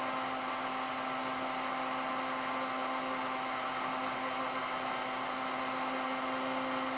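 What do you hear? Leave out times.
Countertop electric blender running steadily at one constant pitch, blending a liquid flan mixture.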